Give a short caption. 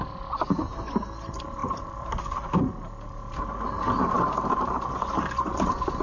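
Battery aerator pump humming steadily while live bay scallops in a cooler of water are moved by hand, their shells giving scattered knocks and clacks.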